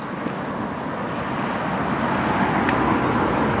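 Road traffic noise: a steady rushing that slowly swells louder over the first three seconds or so, as a vehicle approaches.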